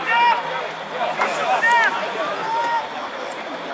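Distant shouting from players across a soccer field: a few short, separate calls. There is one sharp knock about one and a half seconds in.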